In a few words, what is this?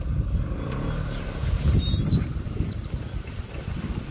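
car engine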